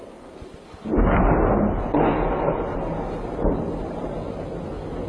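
An explosion about a second in: a sudden boom with a low rumble that dies away over a few seconds, followed by two sharp cracks.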